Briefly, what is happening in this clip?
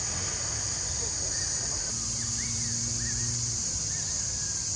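Steady high-pitched insect drone from crickets or cicadas, with a few short bird chirps scattered through it over a low rumble.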